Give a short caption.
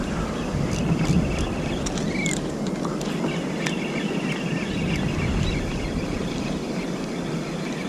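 Steady wind and sea noise around a fishing kayak on open water.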